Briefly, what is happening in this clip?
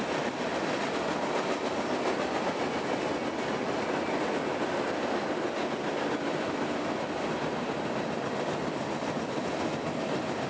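Freight cars of a mixed train (tank cars, boxcars and hoppers) rolling steadily across a steel deck-truss bridge, a continuous, even noise of wheels on rail.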